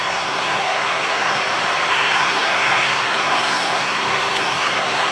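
Airbus A310 airliner's twin turbofan jet engines at climb power as it flies away after take-off: a steady jet noise that swells slightly about two to three seconds in.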